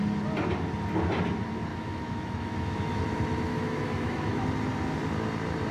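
Caterpillar 320 GC excavator's four-cylinder diesel engine running steadily under load as the machine crawls up steel ramps onto a lowboy trailer, with a steady whine over the engine's rumble and a couple of short knocks early on.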